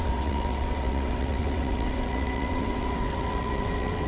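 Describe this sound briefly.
Scania CN94UB Omnicity bus's five-cylinder diesel engine thrashing under hard acceleration, heard inside the saloon. Its note climbs slowly, drops back at a gear change and climbs again, over a heavy low rumble.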